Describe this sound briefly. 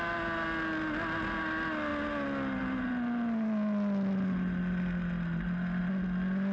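Race motorcycle's engine under way at speed, its pitch swinging down and up several times as the rider brakes for corners and accelerates out, with wind rush over the microphone.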